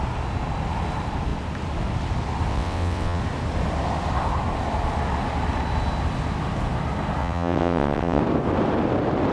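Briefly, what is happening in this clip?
Wind buffeting the microphone over the rush of water around a boat under way.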